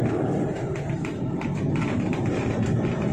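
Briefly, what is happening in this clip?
Engine and road noise heard from inside a moving car's cabin.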